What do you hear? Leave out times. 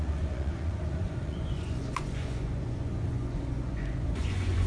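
Low, steady rumble on a handheld microphone.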